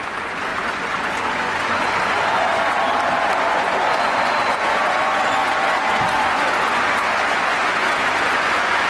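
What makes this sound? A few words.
audience applause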